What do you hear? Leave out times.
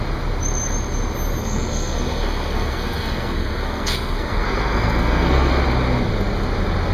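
Traffic and engine noise picked up by a camera held out of a car's sunroof.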